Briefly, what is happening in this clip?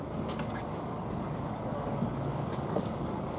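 Fishing boat's engine running steadily under sea and wind noise.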